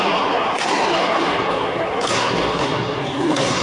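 Badminton rackets striking a shuttlecock in a rally: three sharp hits, about a second and a half apart, the first the loudest.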